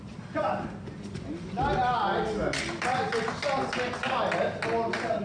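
Indistinct men's voices in a hall, with a quick run of sharp impacts from about halfway through.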